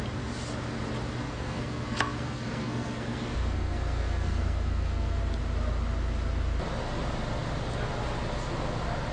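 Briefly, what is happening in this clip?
A forklift running steadily. It gets louder.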